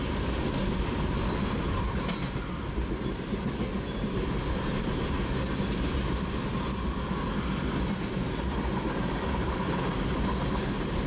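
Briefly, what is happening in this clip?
A long train of empty tank cars rolling steadily past a grade crossing. Steel wheels clatter over the rails in a continuous, even rumble.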